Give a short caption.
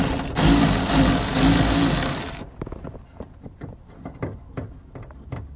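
Cordless ACDelco electric ratchet running to back out a bolt.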